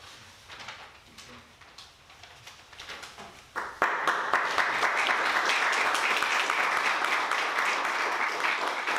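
Audience applauding at the end of a lecture, breaking out suddenly about four seconds in after a few seconds of faint room noise.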